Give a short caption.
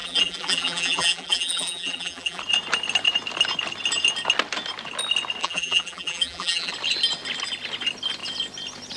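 A horse-drawn cart arrives.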